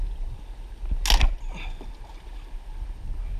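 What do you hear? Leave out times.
Close handling noise of a camera being moved through the branches of a fallen ponderosa pine.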